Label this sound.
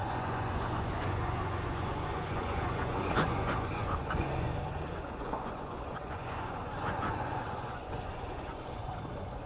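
motorcycle engine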